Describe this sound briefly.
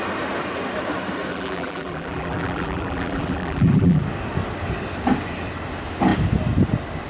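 British Rail Class 121 single-car diesel railcar running past at close range, its engine and wheels on the rails making a steady noise.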